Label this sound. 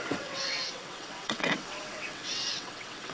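chicken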